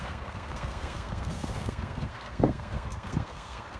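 Wind buffeting the microphone, a steady low rumble, with two short knocks in the second half.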